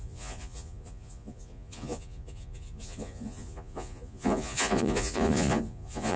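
Household clutter being shifted by hand on a floor: faint knocks and rustles, then two louder bursts of rustling and clattering about two-thirds of the way through.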